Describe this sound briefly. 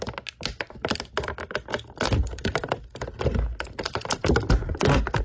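Clear plastic blister packaging crackling and clicking as it is bent and pulled to free an action figure held in it: a dense, irregular run of sharp crinkles and clicks.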